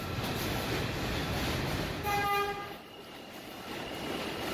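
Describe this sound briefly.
R160A New York City subway train pulling into a station: wheels rumbling on the rails.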